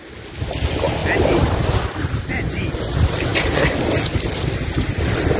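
Wind buffeting the microphone, a gusty low rumble that comes in about half a second in and carries on unevenly.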